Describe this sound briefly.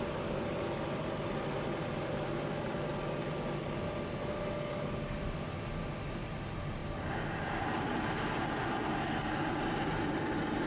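Gas-powered leaf blower engine running just outside the bus, heard through the door, as it is blown along the door seam to find a whistling air leak.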